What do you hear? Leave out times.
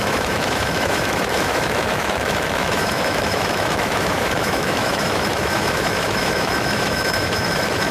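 Helicopter in flight, heard from on board: a loud, steady din of rotor and engine with a thin high whine over it.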